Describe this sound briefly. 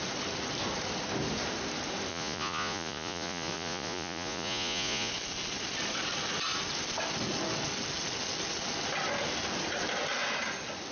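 Blended chilli, shallot and garlic spice paste sizzling and crackling in hot oil in a wok.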